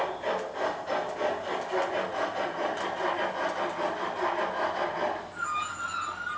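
Gauge 1 KISS model of a BR 45 steam locomotive running slowly, its onboard sound unit playing a steady rhythmic steam-exhaust chuff. A steady high tone joins near the end.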